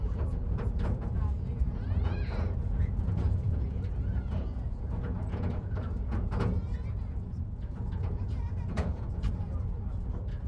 Anykščiai, Lithuania, back to trainstation
tourist train returns to trainstation